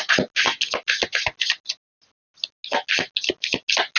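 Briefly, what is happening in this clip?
A deck of tarot cards being shuffled by hand.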